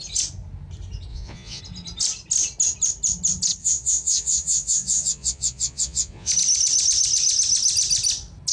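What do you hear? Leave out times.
Velvet-fronted nuthatch calls, male and female.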